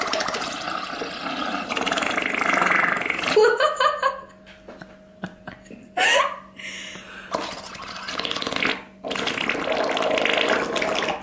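Air blown through a plastic drinking straw into a lump of slime, bubbling and gurgling with burp-like pops: one long blow for about four seconds, then several shorter blows with pauses between them.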